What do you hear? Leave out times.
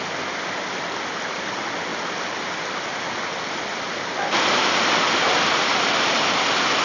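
Mountain stream water cascading and splashing over rocks in small falls.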